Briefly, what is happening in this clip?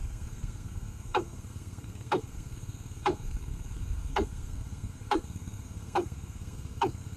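Watercock calling.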